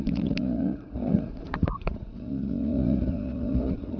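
Dirt bike engine revving up and down as it climbs rough ground. The throttle drops off about a second in and picks up again, with sharp knocks of rocks and the bike's chassis.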